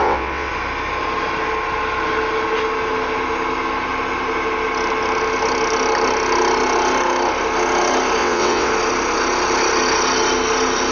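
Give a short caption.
A turning tool cutting a spinning green-wood limb on a wood lathe, over the lathe's steady running hum: several short hissing cuts.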